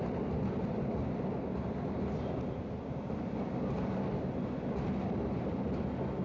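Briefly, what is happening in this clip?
Fireworks over the bay booming in quick succession.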